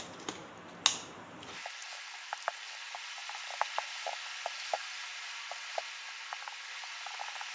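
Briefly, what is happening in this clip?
Clothes and phone being handled with a few loud thumps.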